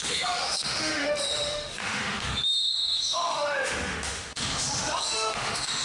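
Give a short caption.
Live sound of an indoor basketball game: a ball bouncing on the hardwood floor amid players' shouts and voices, echoing in a large gym.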